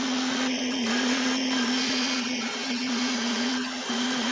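5-axis CNC machining center milling a metal propeller on its rotary trunnion table, the spindle and cut making a steady hiss with a constant humming tone.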